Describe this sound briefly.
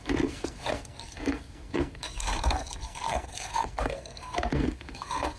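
Hard crushed ice being bitten and chewed close to the microphone: a dense run of sharp, irregular crunches and cracks, with chunks of ice clinking against a plastic container as pieces are picked out.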